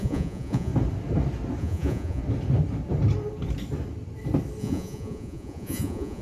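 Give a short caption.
Merseyrail electric passenger train heard from inside the carriage, rolling with a steady low rumble.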